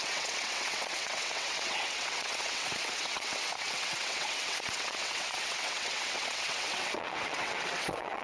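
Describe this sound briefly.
Heavy rain pelting a tarmac path and the leaves overhead.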